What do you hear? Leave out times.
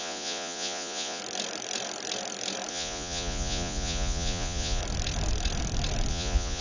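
Bicycle riding with its freewheel ticking in a fast, steady rhythm over a steady high hiss.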